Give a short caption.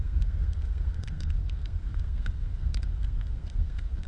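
Wind rumbling on the microphone, with scattered small clicks and rustles from gloved hands working a short ice-fishing rod and reel.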